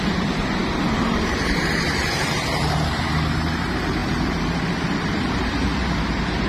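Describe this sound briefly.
Diesel engine of an intercity bus pulling away past the microphone.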